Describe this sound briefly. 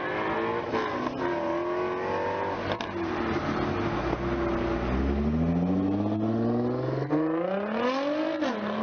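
Loud sports-car engines and exhausts. First a Ford Mustang accelerates hard, its engine note climbing with gear changes.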